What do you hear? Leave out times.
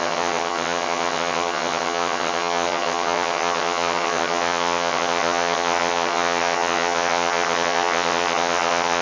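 Heavy monsoon downpour: a dense, steady hiss of rain that does not let up.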